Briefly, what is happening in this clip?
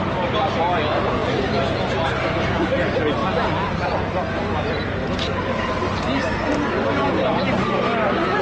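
Car engines idling in a queue.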